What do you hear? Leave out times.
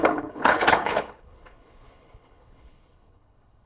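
Metal hand tools being picked up and put away: irregular clinks and knocks.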